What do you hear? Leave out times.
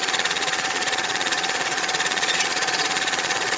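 A steady, even machine-like hum with a faint thin whine, cutting in abruptly with a click.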